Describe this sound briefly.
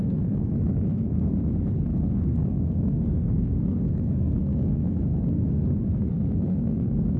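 Jet airliner engine noise heard from inside the passenger cabin: a loud, steady low rumble with no break as the plane moves along the airport.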